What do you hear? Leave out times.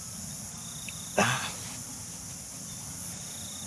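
Insects trilling steadily and faintly in the grass.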